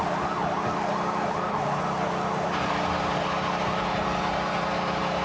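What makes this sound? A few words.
goal horn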